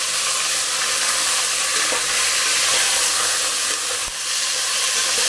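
Raw mutton pieces and golden-fried onions sizzling steadily in hot oil and ghee in a stainless steel pressure cooker, stirred with a metal spoon. The sound is the start of searing the mutton.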